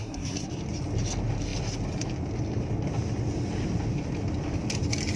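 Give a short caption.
Car cabin noise while driving: a steady low rumble of engine and tyres on the road.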